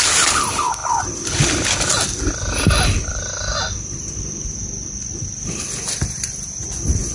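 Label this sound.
handling noise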